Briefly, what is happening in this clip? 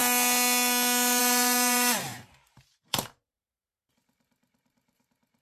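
Massage gun's DC motor and percussion mechanism, overvolted from a bench power supply: it spins down with a falling pitch, gives a short burst.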